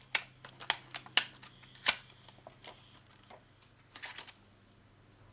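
Plastic blister packaging of a set of markers being pried open by hand: a quick run of sharp crackles and snaps over the first two seconds, then a short crinkle about four seconds in.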